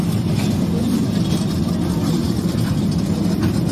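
Small kiddie train ride running around its steel track, making a steady low rumble.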